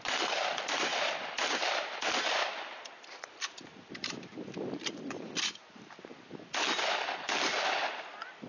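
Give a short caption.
Rapid gunfire in fast strings of shots with short pauses between, from a 3-gun competitor's guns; the later strings come from an AR-style rifle. Each shot rings out briefly.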